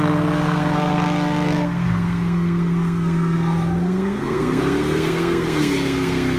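A car's engine revving hard during a burnout, its rear tires spinning and squealing on the pavement. The engine note holds steady, drops about one and a half seconds in, then rises and falls again around four and a half to five and a half seconds in.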